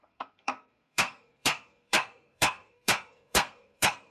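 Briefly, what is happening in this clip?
Hammer striking a steel socket used as a drift to drive a sealed wheel bearing into a BSA B31 front wheel hub.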